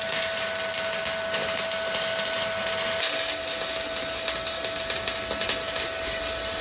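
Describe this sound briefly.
Electric arc welding: a faint, irregular crackle of rapid clicks, over a steady high whine.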